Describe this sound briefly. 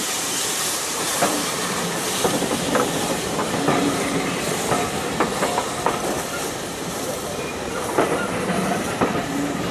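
Steam train passing close by.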